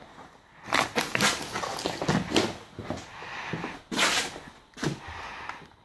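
Footsteps and handling noise: irregular rustles and knocks with no steady machine sound.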